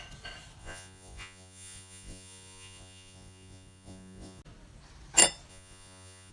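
Cast-iron meat grinder parts being handled on a wooden workbench: soft handling noises and light metal clinks, with one sharp, ringing metal clink about five seconds in.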